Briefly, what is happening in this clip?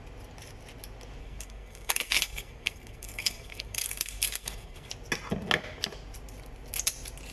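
Kitchen scissors and a knife cutting through the shells of boiled mud crabs on a cutting board: irregular sharp cracks, snips and knocks.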